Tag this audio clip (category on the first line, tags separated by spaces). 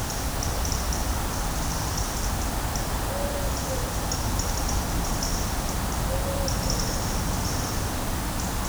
Soundscapes > Nature
Dendrophone natural-soundscape soundscape alice-holt-forest phenological-recording sound-installation artistic-intervention weather-data field-recording data-to-sound nature raspberry-pi modified-soundscape